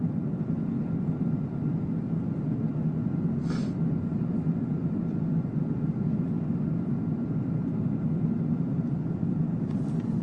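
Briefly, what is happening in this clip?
Jet airliner cabin noise heard through the window seat on approach with flaps extended: a steady deep rumble with hiss and a faint steady high tone, broken by a few brief clicks.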